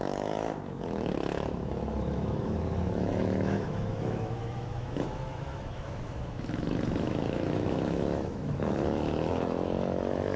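Yamaha XJ6's 600 cc inline-four engine pulling through the gears. It rises in pitch and drops back at each gear change, several times.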